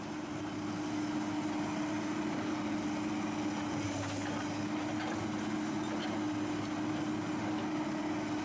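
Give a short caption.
Diesel engine of a Komatsu crawler excavator running steadily under load.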